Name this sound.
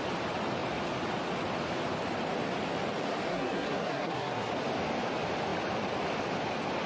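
stream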